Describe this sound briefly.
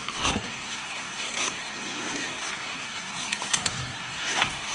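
Scattered small metal clicks and light rattles, with rustling, as gloved hands work the camshaft sprocket and timing chain in the open cylinder head of a Polaris RZR 170 engine.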